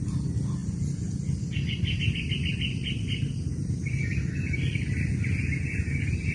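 Small birds calling over a steady low rumble: a fast trill of repeated notes about two seconds in, then a longer warbling phrase from about four seconds in.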